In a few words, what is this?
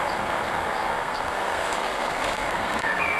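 squirrel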